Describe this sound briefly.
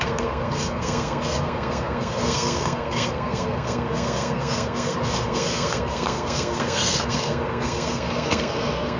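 Paintbrush bristles dry-brushing acrylic paint onto a bare wooden board: quick, scratchy back-and-forth strokes, rough painting for a weathered finish.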